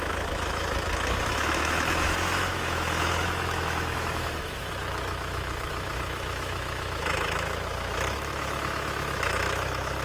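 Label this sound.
tractor engine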